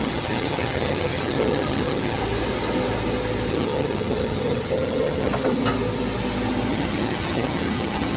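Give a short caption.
Volvo EC210D crawler excavator running: a steady diesel engine drone with a hydraulic whine, as the machine moves and swings on its steel tracks. There are a few sharp knocks.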